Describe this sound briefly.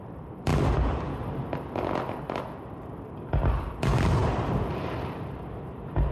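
Aerial firework shells bursting in an irregular stream of loud booms and crackles, often several in quick succession, each bang trailing off in a fading echo.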